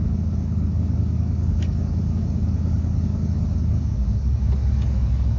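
Car engine and exhaust through new MagnaFlow mufflers, heard from inside the cabin while driving: a steady low note that gets a little louder about three and a half seconds in.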